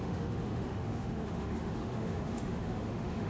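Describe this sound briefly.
Airbus A380 cabin noise on final approach: a steady rush of airflow and engine noise.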